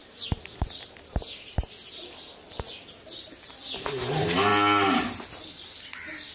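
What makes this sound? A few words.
cow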